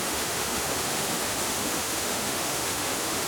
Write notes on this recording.
This area near the Best factory is a strange, surreal, empty landscape, covered in industrial coal waste, plants are beginning to re-establish. It is quiet and rather peaceful. Water black with coal dust gushes from rusty pipes. The sediment settles and the water, somewhat cleaner, flows into the larger pool. It seems relatively uncontaminated as many geese, duck and coots live here. Falcons fly around.